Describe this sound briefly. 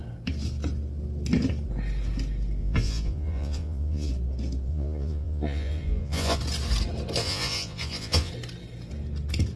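A spatula scraping and lifting baked fries off a foil-lined baking sheet: the aluminium foil crinkles and rasps in irregular scrapes, with a few light clicks of the utensil against the pan.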